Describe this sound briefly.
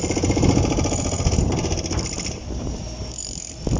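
Diesel engine of a JCB backhoe loader running steadily, with occasional knocks from the machine working on the roof.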